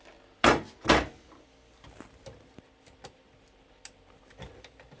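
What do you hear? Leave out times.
Hand-handling sounds from taking apart a welder: scattered clicks and rattles of wiring connectors and the front panel being moved.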